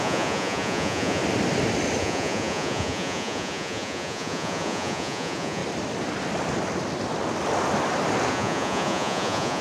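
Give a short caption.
Sea surf breaking and washing over a rocky shore ledge.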